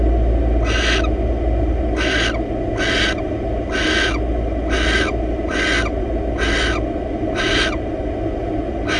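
Barn owl giving short, raspy, hissing calls, repeated about once a second, over a steady low hum.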